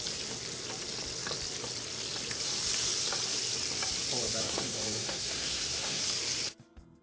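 Pancetta-wrapped scallops sizzling in hot oil in a frying pan, with small ticks of metal tongs against the pan as they are turned. The sizzle cuts off suddenly near the end.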